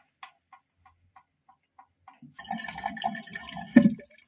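Water rushing into a concealed toilet cistern through its ballcock fill valve, starting about two and a half seconds in, with one sharp knock near the end. Before that, a run of light ticks, about three a second.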